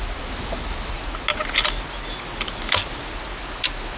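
Four sharp metallic clicks from a scoped hunting rifle being handled, the loudest about three seconds in.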